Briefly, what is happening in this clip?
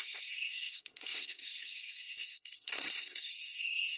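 T20 Torx screws being turned out of the plastic trim of an LED headlight housing with a screwdriver.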